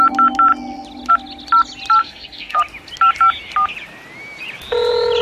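Touch-tone telephone keypad being dialed: about a dozen short two-tone beeps at an uneven pace, with faint warbling chirps behind them. A steady tone comes on about two-thirds of the way in and holds for about two seconds.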